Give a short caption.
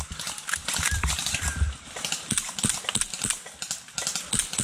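Airsoft gun firing single shots.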